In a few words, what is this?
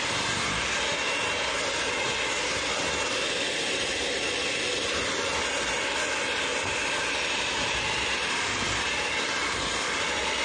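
mixer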